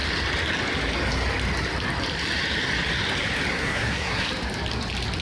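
Tyres hissing on the wet road as a car drives past close by; the hiss swells and fades in the middle, over a low rumble.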